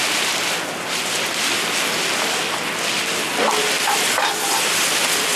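Spicy chicken stew sizzling and bubbling in a large cast-iron cauldron lid while it is stirred, with a few brief sharper sounds a little past halfway.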